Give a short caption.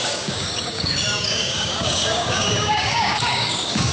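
Basketballs bouncing on a hardwood gym floor amid players' shouts in a large echoing hall.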